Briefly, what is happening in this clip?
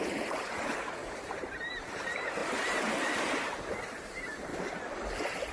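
Small lake waves washing onto a sandy shore.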